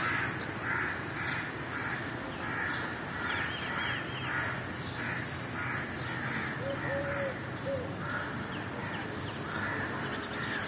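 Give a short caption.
Crows cawing, faint and over and over.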